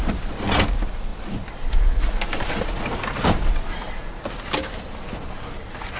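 Scattered knocks, clacks and rustling as old carpet and debris are pulled by hand from a car's bare, rusty floor pan.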